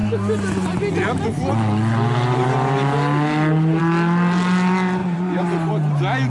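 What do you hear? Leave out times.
Historic rally car engines revving hard through the corners, the pitch climbing under acceleration and falling away again and again as the drivers lift and change gear, with two cars running one after the other.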